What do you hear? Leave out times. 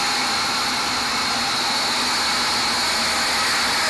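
Large sawmill band saw running steadily and loudly as small teak logs are fed through it, with a constant high whine over the machine noise.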